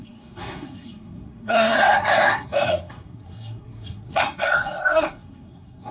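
Rooster crowing twice: a rough, hoarse crow about two seconds in, then a longer, clearer crow near the end that drops in pitch as it finishes.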